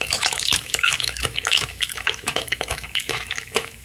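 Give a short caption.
Close-miked eating sounds.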